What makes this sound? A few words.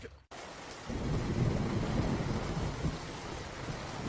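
thunderstorm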